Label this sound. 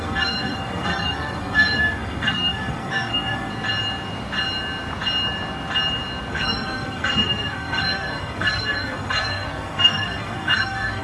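locomotive bell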